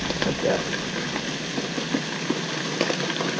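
Speckled trout fillets frying in a pan: a steady sizzling hiss with many small scattered crackles.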